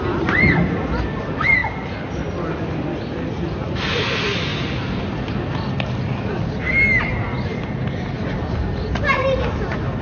children, trams, pigeons in a big park, center of Zagreb
City of Zagreb, Croatia, 13 July 2001, 18:00